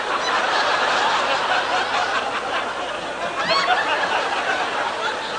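An audience laughing together, swelling just after the start and carrying on.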